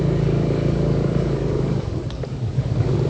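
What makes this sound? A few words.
motorcycle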